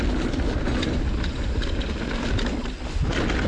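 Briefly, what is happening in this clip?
Wind buffeting the microphone of a camera on a mountain bike being ridden down a trail, over the rumble and rattle of the tyres and bike on the trail surface. The noise is steady and loud, with a few brief lulls.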